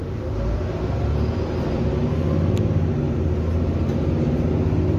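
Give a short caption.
Inside a city bus under way: steady engine and road rumble.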